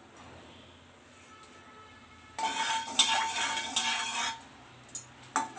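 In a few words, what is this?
spatula and pan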